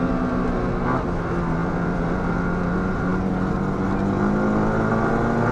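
Sport motorcycle engine running under way at fairly steady revs that drift slowly up and down, with wind rush over the rider. A second sport bike rides close alongside.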